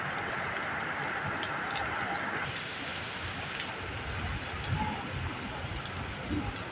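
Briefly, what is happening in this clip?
Steady rain.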